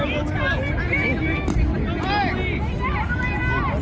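Indistinct chatter of several voices at once, none of them clear, with one sharp click a little under two seconds in.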